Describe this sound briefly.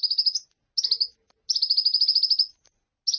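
Caged male sunbird, the 'kolibri ninja' of Indonesian bird-keepers, singing in repeated short bursts of high, rapid notes with brief pauses between them.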